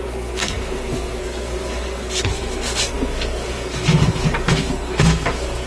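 Scattered light clicks and knocks from small parts and tools being handled on a workbench, with a heavier knock about five seconds in, over a steady low hum.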